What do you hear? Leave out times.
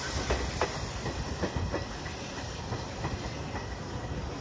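Izuhakone Railway 3000-series electric train pulling out of the station.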